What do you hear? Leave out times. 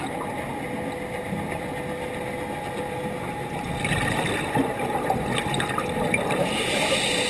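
Scuba regulator breathing picked up underwater.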